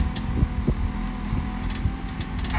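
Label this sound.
backhoe loader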